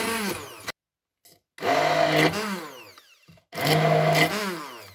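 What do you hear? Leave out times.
Electric stick blender run in several short pulses, its motor pitch dipping and rising under load as it grinds a thick paste of soaked, skinned black-eyed peas for acarajé batter.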